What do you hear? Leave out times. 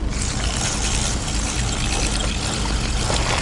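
Spinning reel being cranked on a bent fishing rod, reeling in a hooked fish, with a steady whirring noise. A faint steady low hum runs underneath.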